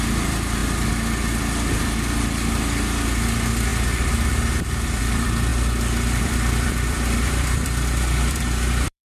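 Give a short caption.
A motor vehicle's engine running steadily, with a constant low rumble.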